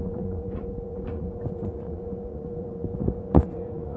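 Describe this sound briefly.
Electric commuter train pulling away from a station, heard from the driver's cab: a steady hum from the running gear.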